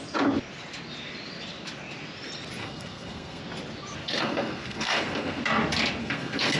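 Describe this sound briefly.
Irregular metal knocks, clanks and scrapes as the rebuilt cleaning fan assembly of a John Deere 9770 STS combine is pushed up into place and worked at to get its bolts started.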